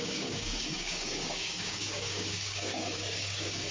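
Steady wash of running water with a few faint clicks and a low steady hum underneath.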